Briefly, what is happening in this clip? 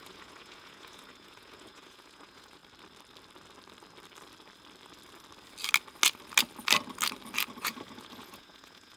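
Vegetable risotto with butter simmering in a frying pan on a camp stove, a low steady bubbling hiss.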